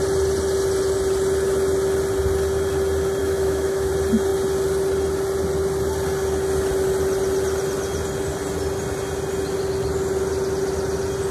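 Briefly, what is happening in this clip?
Powerspout GE 400 micro-hydro turbine running: a steady hum with one constant mid-pitched whine over an even hiss.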